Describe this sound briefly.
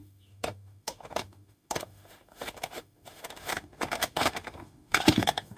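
Screws being driven by hand with a screwdriver into the plastic housing of an old Philips hand mixer, with irregular small clicks and ticks from the screwdriver and the casing being handled.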